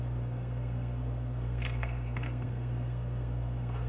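A metal spoon scraping and tapping in a bowl of melted chocolate, a few short scrapes about one and a half seconds in and near the end, over a steady low hum.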